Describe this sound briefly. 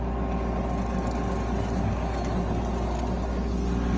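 Yanmar compact tractor's diesel engine running steadily under way.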